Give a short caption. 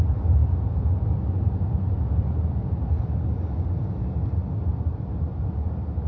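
Car driving through a road tunnel: a steady low rumble of engine and tyre noise.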